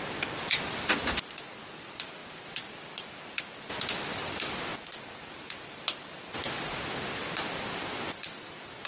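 Plastic LEGO bricks snapping and clicking together as they are pressed onto each other by hand: about two dozen sharp clicks at irregular intervals, some in quick pairs.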